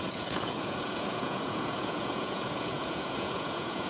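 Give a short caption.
Brass Optimus 8R white-gas stoves burning with a steady hiss, just brought up to running after an alcohol preheat.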